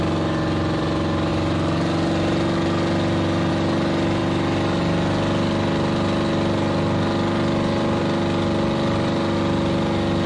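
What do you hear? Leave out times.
Engine of a small motorized fishing boat running under way.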